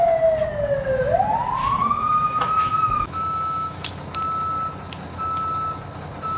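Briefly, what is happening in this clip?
Fire engine sirens wailing, several rising and falling glides overlapping.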